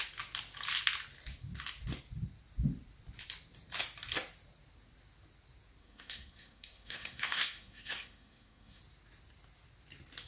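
Small plastic toy package crinkling and tearing as it is opened by hand, in short bursts with a quiet stretch in the middle.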